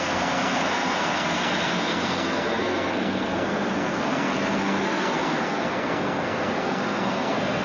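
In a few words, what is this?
diesel train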